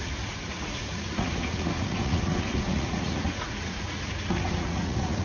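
Onions and tomatoes cooking in oil in a pot on a gas burner, a quiet steady sizzle.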